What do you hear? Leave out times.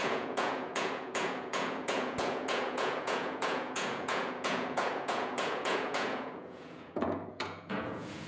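Body hammer tapping on the sheet-steel inner bed side of a 1972 Ford pickup box.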